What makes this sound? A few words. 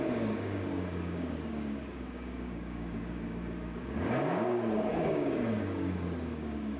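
car engine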